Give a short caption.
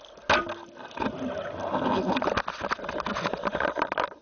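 Underwater: a diver's breathing.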